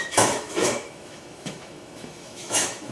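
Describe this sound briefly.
Kitchenware clattering against a stainless-steel sink.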